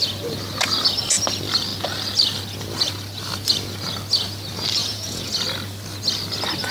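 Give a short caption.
Outdoor songbirds chirping and twittering throughout.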